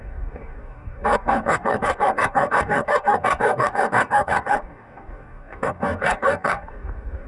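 Hacksaw cutting through a bamboo pole with quick, even back-and-forth rasping strokes, several a second. A run of about three and a half seconds stops, and after a second's pause a shorter run of strokes follows.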